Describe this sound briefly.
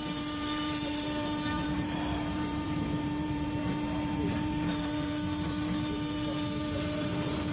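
CNC router spindle running at a steady speed with a constant whine while its bit cuts through an MDF plate.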